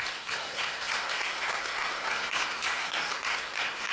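Audience applauding, beginning just after the start, with many sharp individual claps standing out from the steady clatter.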